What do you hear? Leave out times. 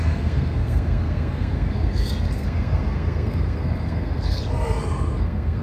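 Wind on the microphone, a steady low rumble.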